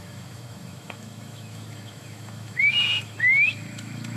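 A person whistling two short rising notes about half a second apart, over a faint steady low hum.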